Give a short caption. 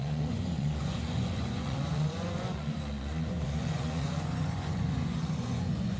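Engines of several compact demolition-derby cars running and revving hard throughout as they drive and ram one another.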